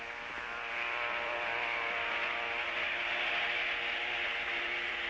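Motorboat engine running steadily with the rush of its wake, getting louder about a second in.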